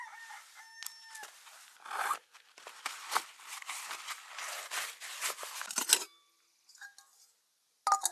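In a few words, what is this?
cook pot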